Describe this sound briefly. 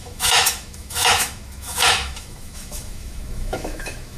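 Chef's knife slicing raw peeled potatoes on a hard cutting board.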